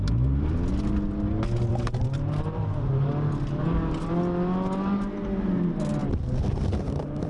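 Scion tC's four-cylinder engine accelerating hard with its axle-back exhaust removed, so the exhaust dumps open just ahead of the rear axle, heard from inside the cabin. The note climbs, eases back briefly, climbs again, then falls and breaks off sharply about five and a half seconds in before pulling again slowly rising.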